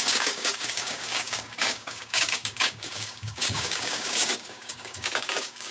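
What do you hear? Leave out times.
Packing being pulled off a shipped guitar: foam pool noodles handled and knocked about, and plastic bags and wrap rustling and crinkling, with many irregular crackles and soft knocks.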